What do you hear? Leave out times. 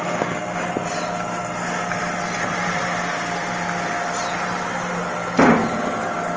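Small Smartmaq compact edge-banding machine running with a steady hum as an MDF panel is pushed along it past the glue roller and pressure rollers.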